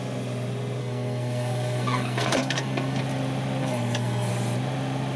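Mini excavator's diesel engine running steadily as it digs, its note shifting slightly under load, with one sharp knock about two and a half seconds in as the bucket works the stony ground.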